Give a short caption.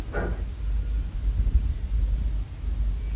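A steady high-pitched whine runs over a low hum.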